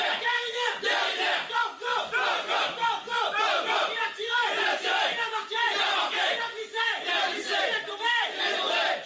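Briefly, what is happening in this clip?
A huddled group of men chanting together.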